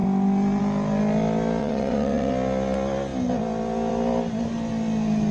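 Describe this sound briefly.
Yamaha YZF-R3's parallel-twin engine heard on board at track speed. Its note slowly rises and falls through the corners, with a few brief breaks in the note, over wind rush.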